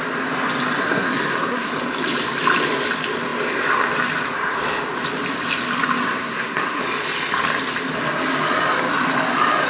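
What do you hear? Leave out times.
Kitchen tap running steadily into a stainless steel sink while a soapy sponge is squeezed and rinsed under the stream, suds washing down the drain.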